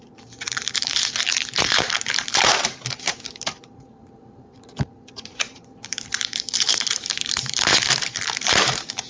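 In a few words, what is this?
foil wrapper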